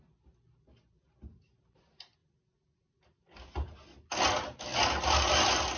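Light handling clicks, then an electric jigsaw starts about three and a half seconds in and cuts into a plywood deck, running loud and steady from about four seconds in.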